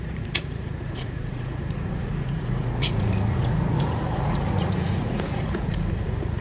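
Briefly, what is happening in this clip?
A person eating close to the microphone: irregular chewing, smacking and slurping on spicy shrimp and chicken feet, with sharp wet clicks and a few short squeaks.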